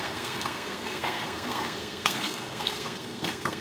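A metal spoon stirring sauce in a stainless steel frying pan, clinking against the pan a few times in the second half, over the steady sizzle of the hot sauce.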